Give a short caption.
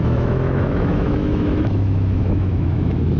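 Yamaha MT motorcycle engine running under way, its pitch rising and falling several times as the rider works the throttle.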